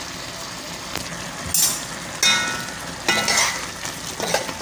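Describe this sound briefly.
Metal spoon stirring meat and stockfish in a metal cooking pot, knocking and scraping against the pot with short ringing clanks.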